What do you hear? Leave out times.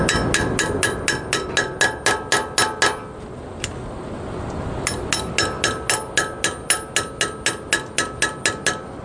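Hammer blows on a screwdriver used as a drift to knock a bushing out of a SAF trailer axle's brake bracket.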